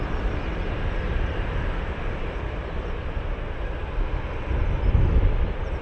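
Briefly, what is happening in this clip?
Boeing 787-9 airliner's jet engines heard from a distance as it rolls along a wet runway: a steady rushing noise with a low rumble.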